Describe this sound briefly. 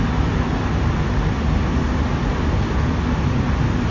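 Steady rumble of a Sydney Trains K set double-deck electric train running at speed, heard from inside the carriage.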